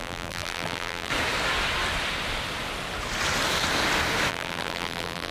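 Sea water washing and sloshing around people in the shallows, with wind noise on the microphone; the hiss steps up suddenly under half a second in and swells again in the middle.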